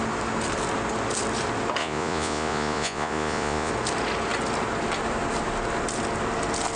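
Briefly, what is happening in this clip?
Caterpillar C7 diesel engine running steadily, driving the crane's hydraulic pump as the hydraulic control levers are worked, with a few sharp clicks.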